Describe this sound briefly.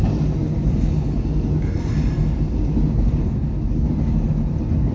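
Double-stack container train rolling steadily past: a constant low rumble of wheels on the rails.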